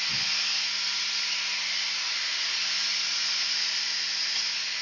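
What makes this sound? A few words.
angle grinder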